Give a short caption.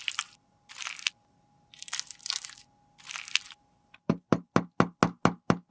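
Close-up scraping and crunching in short bursts with gaps between them.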